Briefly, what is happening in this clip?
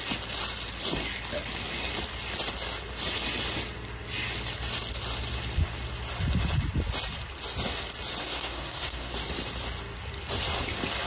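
Irregular rustling and crinkling close to the microphone, broken by scattered knocks and clicks and a few louder thumps: handling noise from someone moving about right by the phone.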